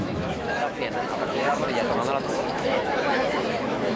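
Crowd chatter: many voices talking over one another at a steady level.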